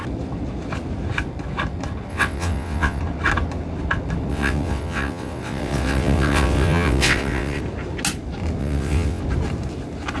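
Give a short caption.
Small bolts, nuts and washers being undone by hand from a speaker crossover board: bursts of rapid clicking and the rattle and clatter of the small metal hardware on a cutting mat, with handling noise from the board.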